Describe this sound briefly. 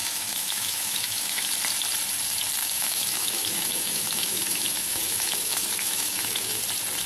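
Mackerel and curry leaves shallow-frying in coconut oil in an iron pan: a steady sizzle with small crackles and pops.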